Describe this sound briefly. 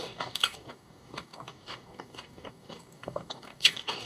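Close-miked biting, crunching and chewing of raw soy-and-chili-marinated prawns, shells and all.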